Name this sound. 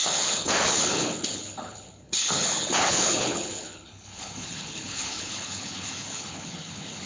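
nail gun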